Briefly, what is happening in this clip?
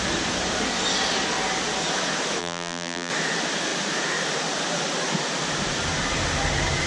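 Steady rushing of water from a landscaped waterfall and rocky stream.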